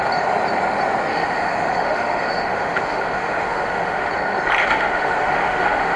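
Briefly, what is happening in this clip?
Motorcycle running along the road, heard through an action camera as a steady wash of engine and road noise.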